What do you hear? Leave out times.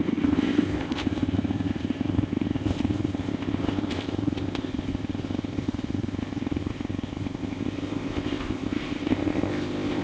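Enduro dirt bike engine running under load as it is ridden, its note wavering with the throttle and dipping briefly a few times, with a few sharp knocks.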